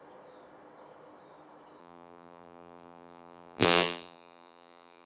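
A single shot from a Swiss Arms Tac1 .22 air rifle, its pellet striking a phone: one sharp crack about three and a half seconds in, followed by a brief thin metallic ring.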